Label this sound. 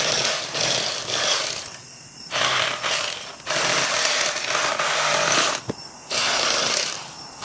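fillet knife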